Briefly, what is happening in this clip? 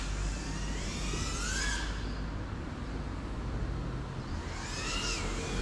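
GEPRC Cinelog35 FPV cinewhoop's motors whining.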